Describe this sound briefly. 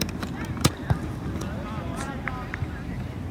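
Distant shouts and calls from players and spectators across a soccer field, over a steady outdoor rumble, with a few sharp knocks.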